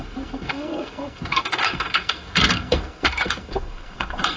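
Hens clucking close by, mixed with a series of sharp clicks and knocks.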